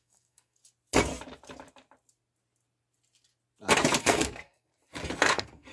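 Handling noise: a sharp knock about a second in, then two longer bursts of crackling and rustling a few seconds later, as parts and the phone are moved around close to the microphone.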